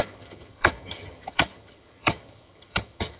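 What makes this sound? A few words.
knocks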